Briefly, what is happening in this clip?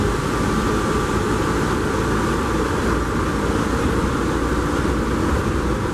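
Underground airport people-mover train running through its tunnel, heard from inside the car: a steady rumble with a thin, steady whine over it.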